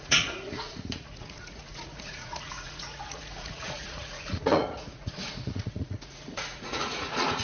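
Hand-working of bread dough over a metal basin and setting it into black metal baking tins: soft handling noise with two sharp knocks, about half a second and four and a half seconds in, and light metal clatter near the end, over a low steady hum.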